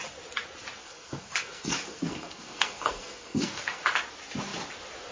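Irregular footsteps and scuffs, a soft thud about once a second, with sharp scrapes between them.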